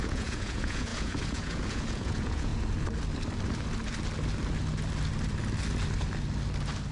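Fezzari Cascade Peak mountain bike riding over a rocky dirt trail: tyres crunching and the bike rattling with many small irregular knocks, over a steady low wind rumble on the camera microphone.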